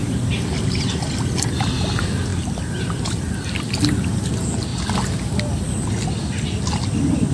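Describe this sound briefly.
Hands working in shallow, muddy paddy-field water, with soft sloshing and small splashes as grass and weeds are pulled out of the mud.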